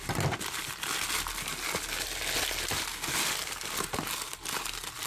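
White plastic bubble mailer crinkling as it is handled and pulled open, with a few sharp crackles, one about half a second in and another just after four seconds.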